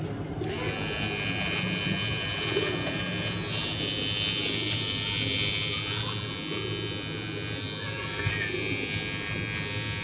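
Philips electric beard trimmer buzzing steadily as it is run over the chin and jaw.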